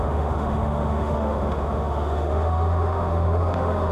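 Engine of a small wooden fishing boat running steadily under way, a continuous low drone that grows a little louder about three seconds in.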